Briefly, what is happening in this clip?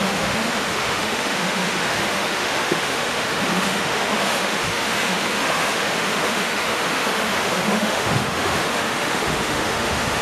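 Small sea waves breaking and washing up over flat sand at the shoreline, a steady, even hiss of surf.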